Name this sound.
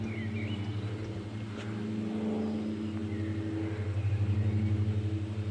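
airplane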